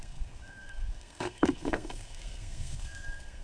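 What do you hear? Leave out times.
A few short knocks and rustles from handling around the tegu's box, with faint short bird whistles in the background.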